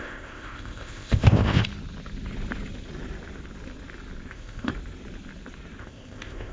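Full-suspension mountain bike riding a dirt trail on a climb: steady tyre and trail noise with scattered clicks and knocks from the bike, and a louder half-second jolt about a second in.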